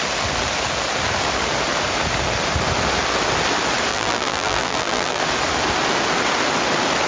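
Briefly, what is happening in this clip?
Heavy downpour of rain making a steady hiss.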